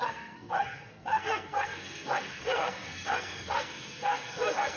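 A dog barking over and over in short, sharp barks, about two to three a second, starting just after the beginning.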